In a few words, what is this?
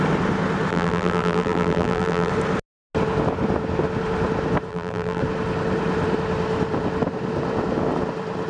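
boat engine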